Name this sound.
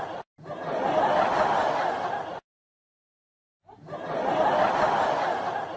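laugh track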